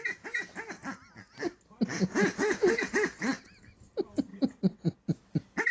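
Orange rubber pig squeaky toy squeezed by hand in quick runs of honking squeaks, about five a second, with short pauses between runs and a few scattered squeaks in the middle.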